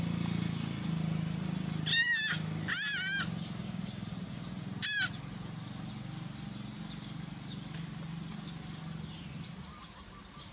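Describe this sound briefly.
Kitten mewing.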